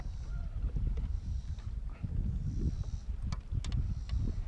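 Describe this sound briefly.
Steady low wind rumble on the microphone in an open fishing boat, with a few light clicks.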